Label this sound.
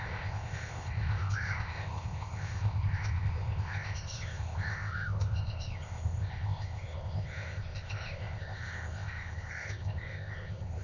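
bird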